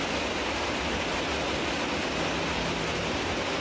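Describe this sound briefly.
Steady heavy rain on a house roof: a dense, even hiss that does not let up.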